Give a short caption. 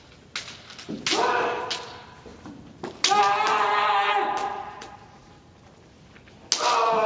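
Kendo players' kiai: four long, held yells.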